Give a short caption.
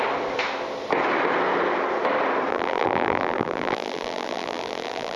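A galvanized sheet-metal door being turned over by hand.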